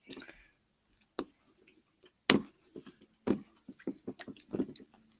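White-glue slime activated with borax water being squeezed and worked by hand in a plastic bowl: scattered soft sticky squishes and small clicks, with a few sharper wet pops.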